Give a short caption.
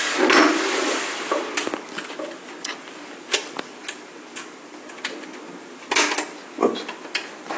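Small metallic clicks and taps as a nut is turned onto a bolt with pliers on a circuit-board bracket, coming in bursts of quick ticks.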